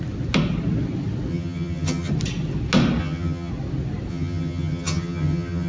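Lever-type collet closer on a JET metal lathe clicking and knocking as its handwheel and handle are worked, set hand-tight and then its tension loosened. About five sharp clicks, the loudest about two and a half seconds in, over a low steady hum.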